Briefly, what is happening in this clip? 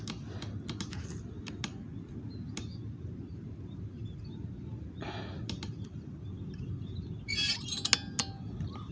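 Handling noise: scattered light clicks and short rustles over a steady low rumble, with the scope-mounted camera and rifle being moved about.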